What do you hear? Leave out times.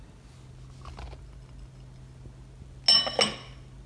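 Stainless steel mesh sieve knocking against a ceramic mixing bowl while sifting flour and cocoa powder.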